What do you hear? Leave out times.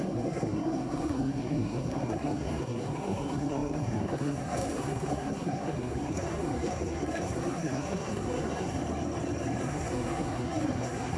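Loud cab noise of a Mack truck's diesel engine and road rumble at highway speed. A faint engine note climbs slowly.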